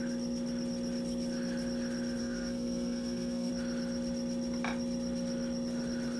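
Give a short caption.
Taig lathe running at 400 RPM with a 7/16-inch drill feeding into aluminium.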